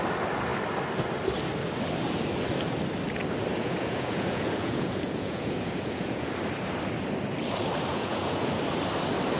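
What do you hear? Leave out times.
Sea surf breaking and washing over a rocky shore ledge.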